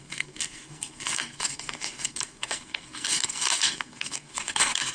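Hand-made paper surprise packet being unfolded and pulled open: paper crinkling and rustling in short, irregular crackles, a few sharper ones about halfway through.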